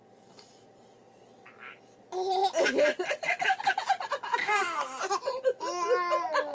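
A baby laughing hard in quick, high cackles, with a woman laughing along. It starts about two seconds in and keeps going in bursts until just before the end.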